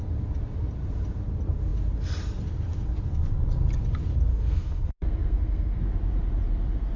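Steady low rumble of a car cabin, road and engine noise heard through a phone's microphone. It drops out for an instant about four and a half seconds in, then resumes.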